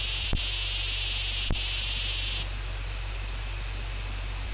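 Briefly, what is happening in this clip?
Night insect chorus of crickets: a steady shrill trill.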